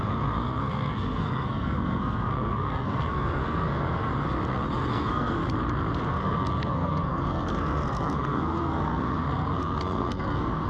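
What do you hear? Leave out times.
Motocross bikes racing, their engines running hard in a continuous loud din.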